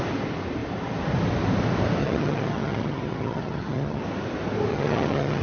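Wave-pool water surging and splashing in a steady rushing wash, with a low hum underneath.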